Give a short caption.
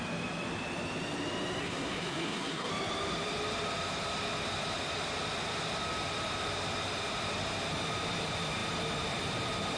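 F-35A fighter's Pratt & Whitney F135 jet engine spooling up.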